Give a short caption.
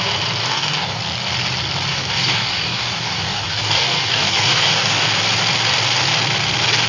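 Several eight-cylinder demolition derby car engines revving hard at once, a loud, continuous din that rises and falls in pitch as the cars push against each other.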